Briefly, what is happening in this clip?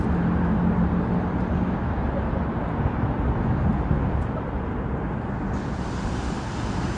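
Steady low rumble of an idling vehicle engine and outdoor traffic.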